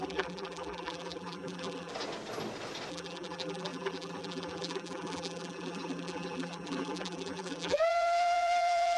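Rattling, clattering running noise of the 2-8-0 steam locomotive 434.1100, heard from its cab while under way. About seven and a half seconds in, its steam whistle starts and holds one loud steady note, wavering briefly once.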